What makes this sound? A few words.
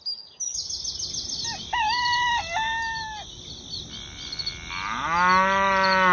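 tractor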